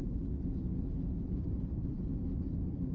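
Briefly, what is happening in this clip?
Airliner jet engines at takeoff thrust with rushing air, heard from inside the passenger cabin as a loud, steady low rumble during the takeoff and initial climb.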